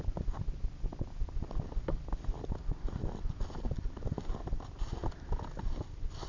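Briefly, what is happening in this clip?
Footsteps on thinly snow-covered ground: an irregular run of light knocks and clicks.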